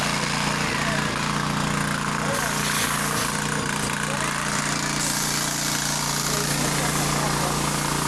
Roboty drogowe przed szkołą nr. 25
Gdańsk, Poland, 5 May 2015, 10:30